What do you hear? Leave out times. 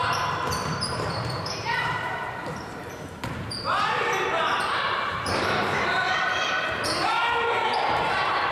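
Basketball game sounds in a large gym: a ball dribbled on a hardwood floor, with players and spectators shouting at intervals, all echoing in the hall.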